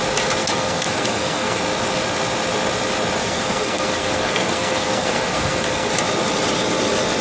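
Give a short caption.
Window air conditioner running: a steady whirring noise with a faint steady hum.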